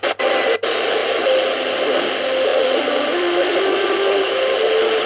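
Qodosen SR-286 shortwave radio tuning across the 41-metre band: its speaker gives static hiss with the faint tones of a weak station underneath. The sound drops out briefly several times, about half a second to half a second in and again near the end, as the tuning steps to new frequencies.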